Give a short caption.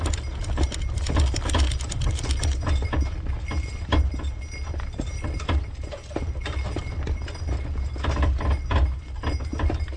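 Hooves of a driven two-horse team clip-clopping, with many irregular knocks and rattles over a steady low rumble.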